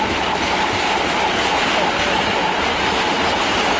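Freight train's covered wagons rolling along the track, a steady loud clatter of wheels on rails.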